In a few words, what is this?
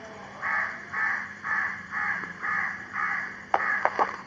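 bird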